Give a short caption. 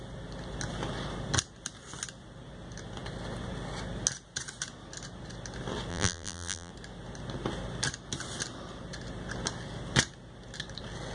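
Utility knife cutting through two layers of paper, a drawing taped over black paper: a run of short, sharp clicks and scratches at uneven intervals as the blade pierces and draws through the paper.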